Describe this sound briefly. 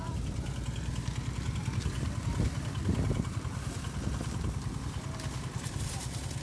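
Concrete mixer's engine running steadily with an even, fast pulse, with a few brief scrapes of shovels in crushed stone chips.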